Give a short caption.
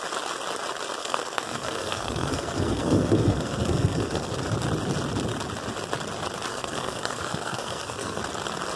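Thunder rumbling over a steady hiss of rain.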